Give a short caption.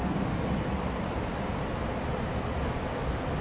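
Steady rushing cockpit noise of a private jet in flight: airflow and engine noise with a faint low hum underneath.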